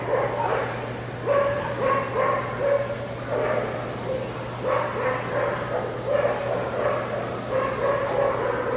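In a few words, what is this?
dogs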